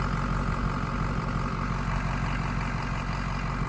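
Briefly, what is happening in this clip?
Diesel pickup truck engine idling steadily just after a cold start, its glow plugs still switched on.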